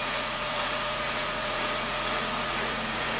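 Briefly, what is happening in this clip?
Trim-router spindle of a DIY CNC machine running at high speed with a steady whine while its small end mill cuts slots in 2.5 mm aluminium plate.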